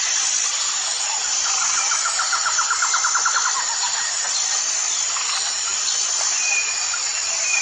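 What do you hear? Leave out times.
Small rocky stream rushing steadily over low cascades, with songbirds calling over it.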